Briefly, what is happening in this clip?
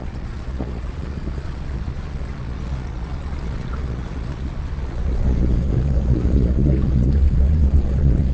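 Narrowboat's diesel engine running steadily while cruising, under-water rush and wind noise.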